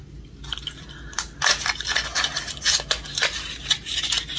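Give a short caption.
Cardboard box torn open by hand close to the microphone: crackling and ripping of paperboard with many sharp snaps.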